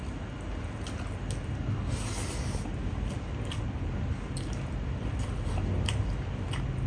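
Close-up wet chewing of a hand-fed mouthful of rice and pork, with many small sharp clicks and smacks from the lips and mouth. There is a brief hiss about one and a half seconds in.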